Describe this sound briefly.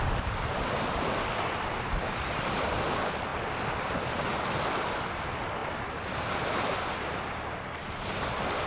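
Small waves washing onto a stony, seaweed-covered shore.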